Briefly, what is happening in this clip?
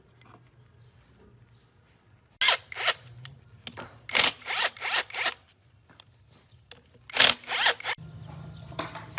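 Tool work on a stripped-down engine block.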